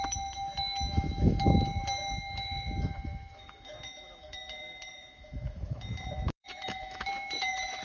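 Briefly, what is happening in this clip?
Bells on pack yaks ringing and clinking steadily as the yaks move about.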